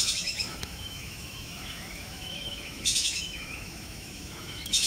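Forest ambience: faint distant bird calls, with short high-pitched chirping bursts near the start, about three seconds in and near the end.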